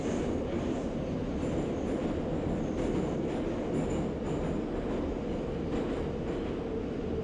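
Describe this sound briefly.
A metro car running through a tunnel, heard from inside the car: a loud, steady rumble of wheels and running gear. Faint high wheel squeals come and go.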